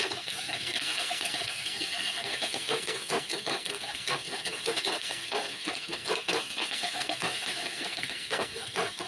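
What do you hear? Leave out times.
Sliced onions frying in hot oil in a metal kadai, a steady sizzle, with a metal spatula scraping and clicking against the pan as they are stirred.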